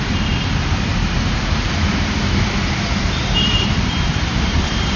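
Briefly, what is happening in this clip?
Steady outdoor noise of road traffic, a continuous rumble with no single event standing out.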